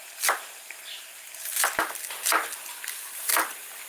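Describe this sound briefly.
Kitchen knife chopping green onions on a wooden cutting board.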